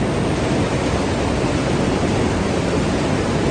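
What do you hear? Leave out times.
Waterfall pouring down a rock face into its plunge pool: a loud, steady rush of falling and churning water.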